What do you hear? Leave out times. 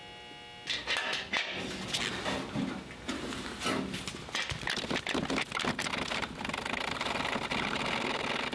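Workshop work sounds.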